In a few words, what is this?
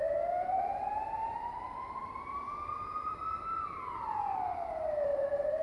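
siren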